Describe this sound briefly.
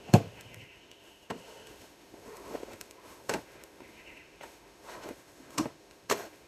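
A handful of scattered knocks and thuds at uneven intervals.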